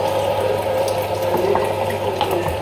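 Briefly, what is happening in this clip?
Hot water pouring in a steady stream from an electric kettle into a pot of yogurt as it is stirred, with a few light knocks.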